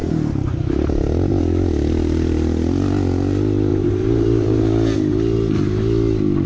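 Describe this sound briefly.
Kawasaki KLX 140L's single-cylinder four-stroke engine, heard on board, revving hard, its pitch rising and falling again and again with the throttle. The bike clatters over rough dirt trail.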